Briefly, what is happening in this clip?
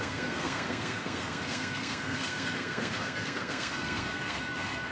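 Double-stack intermodal freight train's well cars rolling steadily past, wheels clacking over the rail joints under a continuous rumble. A steady high-pitched tone runs underneath.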